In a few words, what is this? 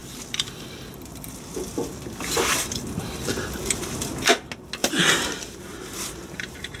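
breathing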